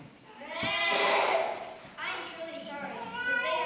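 Children's voices in a hall: one loud, drawn-out call with wavering pitch about a second in, then further wavering voicing.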